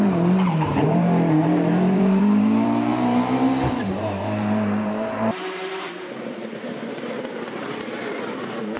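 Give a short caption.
Racing cars climbing a hill-climb road one after another, their engines revving up and dropping back at each gearshift as they pass.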